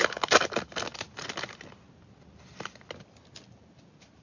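Foil wrapper of a Topps Chrome trading card pack being torn open and crinkled for about two seconds, followed by a few faint clicks as the stiff chrome cards are handled.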